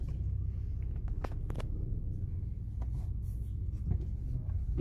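Car engine idling with a steady low hum, with a few light clicks and rubbing sounds over it.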